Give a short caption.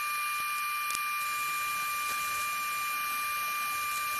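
Wood lathe running.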